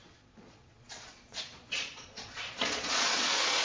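Scattered clicks and knocks of metal parts being handled on a small engine, then a loud, even rushing noise lasting about a second and a half near the end.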